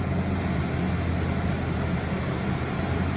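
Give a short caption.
Liebherr 984 hydraulic mining excavator's diesel engine running steadily under load while digging and swinging: a steady low drone.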